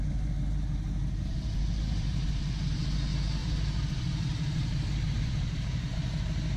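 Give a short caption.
A 454 cubic-inch big-block Chevrolet V8, fuel-injected with a Holley Sniper EFI and breathing through Hedman headers, running steadily at idle with a low exhaust rumble.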